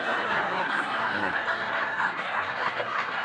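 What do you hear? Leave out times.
A large audience laughing and applauding, breaking out all at once right after a punchline and keeping up steadily.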